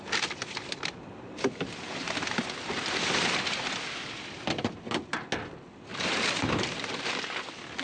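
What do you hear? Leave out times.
Plastic bags and packaging film rustling and crinkling as they are pushed aside and pulled out of a dumpster, with many sharp crackles.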